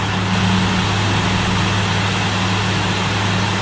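A steady low hum with a constant hiss behind it, unchanging throughout; no distinct handling sounds stand out.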